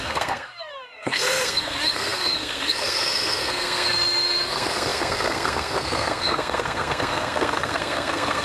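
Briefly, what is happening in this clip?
RC airplane's electric motor and propeller, recorded from a camera on board, running on the ground as it taxis.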